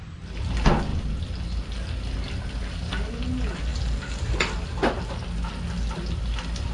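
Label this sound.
frying fish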